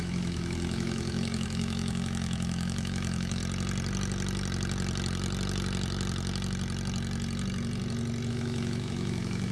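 Suzuki Bandit motorcycle's inline-four engine idling steadily, exhausting through the bare header pipe with no silencer or tip fitted.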